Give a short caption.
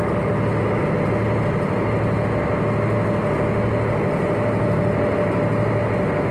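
Engine and machinery drone of the Hakone pirate sightseeing ship Victory, heard on board while it cruises: a steady hum with a low, pulsing note and higher steady whines.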